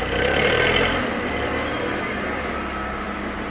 Binckhorst Mapping Project: Komeetweg. 12-02-2011/16:15h - Binckhorst Mapping Project: Komeetweg
Binckhorst Mapping Project: Komeetweg
2 December, 16:15